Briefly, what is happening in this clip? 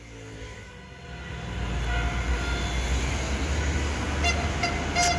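A city bus approaching and pulling up close.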